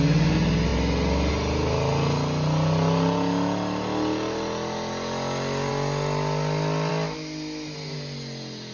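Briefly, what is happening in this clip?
Dodge Charger Scat Pack's 392 (6.4-litre) HEMI V8 making a full-throttle pull on a chassis dyno, its engine note climbing in pitch.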